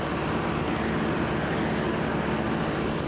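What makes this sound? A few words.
chainsaw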